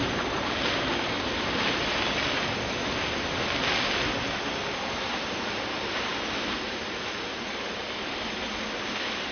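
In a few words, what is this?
surf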